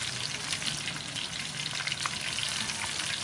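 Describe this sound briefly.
Battered chicken wings deep-frying in a wok of hot soybean oil.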